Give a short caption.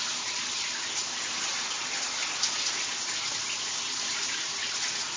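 Instantaneous LPG water heater running with its burner lit and water flowing through it.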